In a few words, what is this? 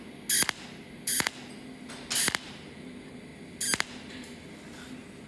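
welding arc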